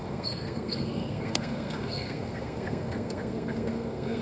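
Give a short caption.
Small birds chirping faintly in the background.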